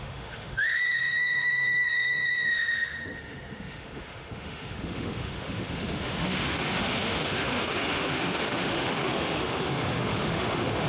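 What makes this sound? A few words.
steam train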